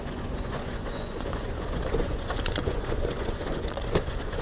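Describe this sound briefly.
Zizzo Forte folding bike riding over a rough dirt trail: tyres crunching over dirt and gravel with a low rumble.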